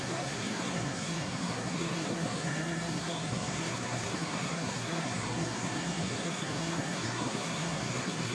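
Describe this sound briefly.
Large electric fan or blower running steadily: a constant rushing drone with a low, even hum through it.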